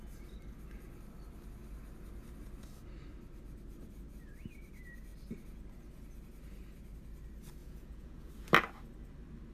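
Polychromos coloured pencil scratching and rubbing on paper as it shades, with one sharp knock about eight and a half seconds in.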